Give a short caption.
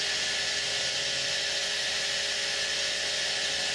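CNC lathe milling a turned part with a spinning live tool: a steady machining whine and hiss.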